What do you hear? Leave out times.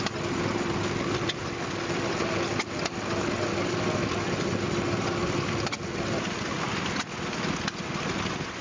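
Vintage stationary engines running, the nearest a Victoria vertical engine built by the Bristol Wagon & Carriage Works, with sharp firing strokes coming at uneven intervals.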